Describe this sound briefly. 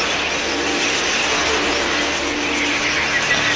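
A large flock of budgerigars chattering: a dense, continuous mass of overlapping high chirps and twitters.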